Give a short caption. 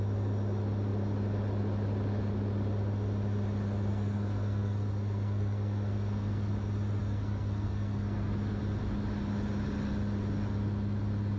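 Turboprop engines and propellers of a Dash 8 airliner at takeoff power, heard from the cabin beside the propeller: a loud, steady drone with a deep hum and a higher overtone over a rushing noise, through the takeoff roll and climb-out.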